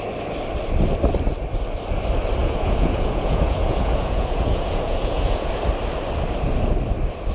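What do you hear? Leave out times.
Wind buffeting the microphone in gusts, over the steady wash of waves breaking and surging across shallow water.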